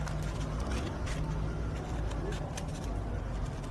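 Scissors snipping through egg-carton material: a series of short, irregular cuts while rough edges are trimmed off a cut-out piece.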